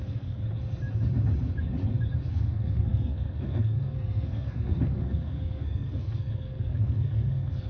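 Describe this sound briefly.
Trenitalia Intercity Notte sleeper carriage running on the rails.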